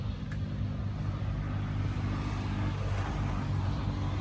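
An engine running steadily, a low, even hum that swells a little in the middle.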